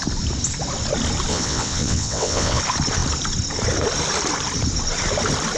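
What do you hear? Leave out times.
Creek water sloshing and splashing in irregular surges, over a steady high hiss.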